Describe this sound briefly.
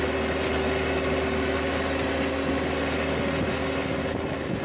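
John Deere 310SE backhoe loader's 4.5-litre four-cylinder turbo diesel running steadily while the backhoe boom and bucket are worked on the hydraulics.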